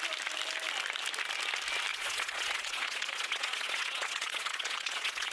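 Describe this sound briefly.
Football supporters applauding: dense, steady clapping from many hands close by, with a few voices calling out over it.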